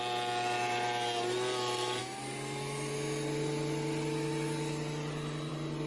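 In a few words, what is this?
planer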